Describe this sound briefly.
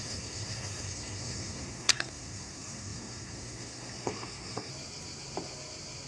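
Steady high-pitched buzzing of cicadas, with a few sharp clicks and knocks as almonds are stripped of their green hulls by hand and dropped into plastic crates and a plastic colander.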